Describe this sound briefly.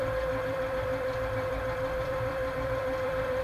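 Steady running noise inside the cab of a class 130 electric locomotive hauling a heavy freight train: a low rumble from wheels and track under a steady mid-pitched hum.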